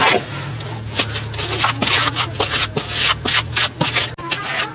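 Wet mud plaster being pressed and smoothed by a gloved hand onto the brick side of a mud stove: a run of short, irregular scraping and rubbing sounds.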